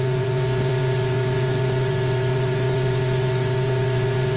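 Steady electrical hum with a hiss of recording noise underneath; no other sound stands out.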